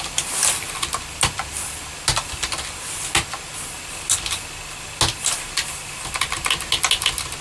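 Typing on a computer keyboard: single keystrokes spaced about a second apart, then a quicker run of keys near the end.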